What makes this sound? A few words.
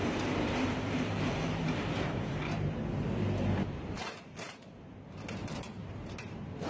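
impact wrench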